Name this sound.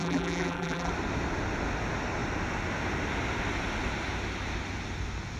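surf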